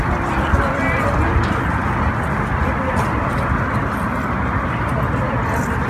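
Steady outdoor background noise with faint voices of people talking nearby, and a brief chirp about a second in.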